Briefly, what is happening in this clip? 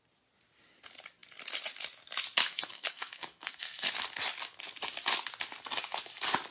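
A foil trading-card pack wrapper being torn open and crinkled in the hands.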